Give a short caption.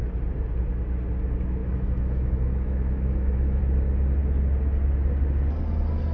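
Steady low rumble of a car on the move, engine and road noise heard from inside the cabin.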